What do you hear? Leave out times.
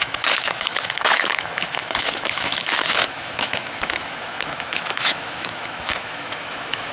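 Clear plastic sleeve and card album packaging crinkling and crackling as they are handled.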